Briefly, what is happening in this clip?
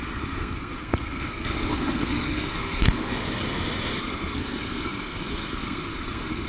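Kayak paddling on calm sea water: a quiet steady wash of water and paddle splashes.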